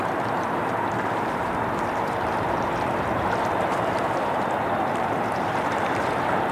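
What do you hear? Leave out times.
Tennessee River water flowing in a steady, even rush, with faint brief splashes now and then.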